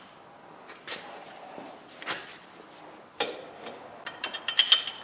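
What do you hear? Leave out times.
Cast-iron car brake discs clanking and scraping against a steel pipe and against each other as they are handled and slid onto it: a string of irregular metallic knocks.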